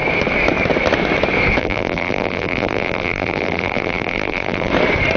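Fireworks going off continuously: a dense, steady crackling and popping of many small reports in quick succession, over a steady high hiss.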